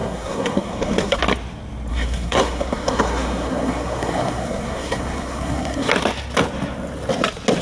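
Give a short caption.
Skateboard on concrete: about a dozen sharp clacks of the board popping, hitting the ledge and landing, with the wheels rolling between them.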